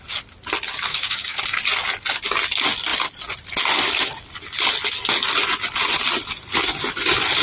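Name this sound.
plastic packaging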